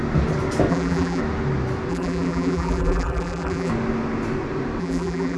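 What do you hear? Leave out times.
A steady low machine hum with a faint regular pulse, with scattered light clicks and taps throughout.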